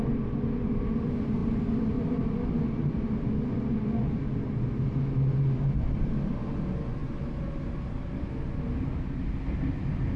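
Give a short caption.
Tokyo Metro 7000 series electric train, with a Mitsubishi IGBT VVVF drive and 160 kW traction motors, running between stations, heard from inside the passenger car. A steady rumble of wheels on rail.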